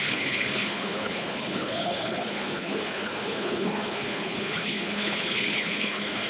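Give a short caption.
Steady machinery din in a large milking parlour, a constant hum under an even rush of noise from the milking equipment and ventilation fans, with faint voices in the background.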